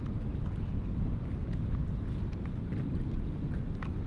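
Wind buffeting the camera microphone: a steady low rumble, with a few faint ticks.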